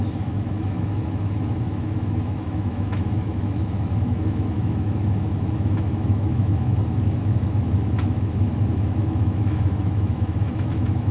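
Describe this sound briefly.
Steady low mechanical hum of a running motor or appliance, unchanging throughout, with a few faint light clicks.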